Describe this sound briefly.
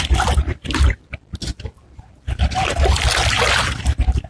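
Small waves lapping and sloshing against shoreline rocks in irregular washes.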